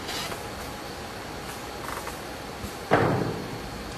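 Hushed snooker-arena room tone with a few faint ticks, then one sudden thump about three seconds in that dies away within half a second.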